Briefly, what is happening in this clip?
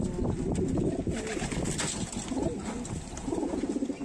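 Pigeons cooing continuously in low, wavering calls.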